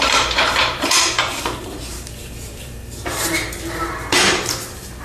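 Aluminum screen-printing frame clanking and rattling against the metal rear clamp of a manual rotary press as the clamp is worked and the screen is pulled out and moved, a series of knocks with the sharpest a little after four seconds in.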